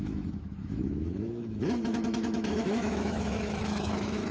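Sportbike engine revved in short blips, then, about one and a half seconds in, revved up and held at high revs on a steady note.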